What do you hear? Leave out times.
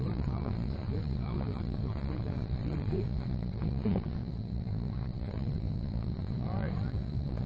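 Steady low outdoor rumble of wind on the microphone, with faint distant voices and a few faint clicks.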